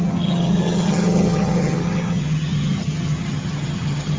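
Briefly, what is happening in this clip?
A motor vehicle engine running steadily.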